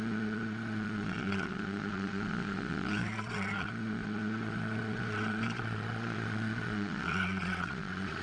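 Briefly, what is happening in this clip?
Electric motor and propeller of a Skyhunter FPV plane running in flight, picked up by the onboard camera; the motor pitch steps up and down with the throttle.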